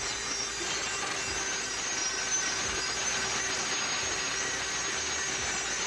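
Corded handheld rotary tool running steadily, grinding to sharpen a metal blade: an even, unbroken grinding hiss over a constant motor whine.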